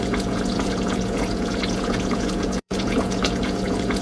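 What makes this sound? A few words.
simmering curry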